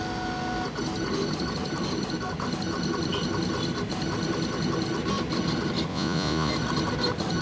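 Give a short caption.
Jinka vinyl cutting plotter running a cut job, its stepper motors whirring and buzzing steadily as the blade carriage and feed roller move the Scotchlite reflective sticker film to trace lettering.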